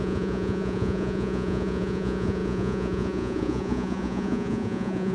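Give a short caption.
Diesel standby generator running steadily.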